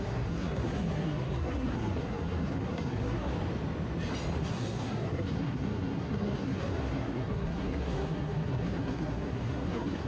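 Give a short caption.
Freight train of enclosed autorack cars rolling steadily past close by: a continuous rumble of steel wheels on rail with a clickety-clack beat.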